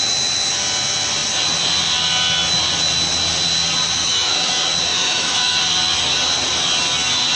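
CNC vertical milling machine cutting a metal part under flood coolant: a steady high spindle whine over the even hiss of the coolant spray and the cut.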